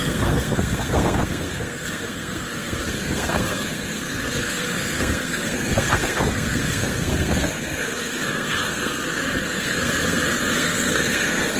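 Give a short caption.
Eurocopter EC130 helicopter running on the ground.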